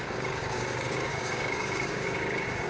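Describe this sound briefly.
Small garden tractor engine running hard, its pitch rising and falling as it labours.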